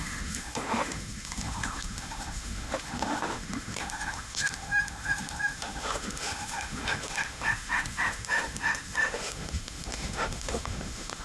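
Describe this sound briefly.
Farmyard poultry calling in runs of short repeated notes, with sharp clinks of metal skewers against a steel charcoal grill as they are laid across it.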